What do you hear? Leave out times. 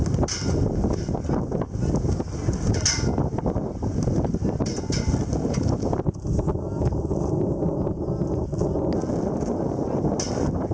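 Wind buffeting the microphone on the open deck of a sailing ship under way, a dense steady rush.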